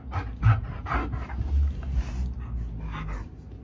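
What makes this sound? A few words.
dog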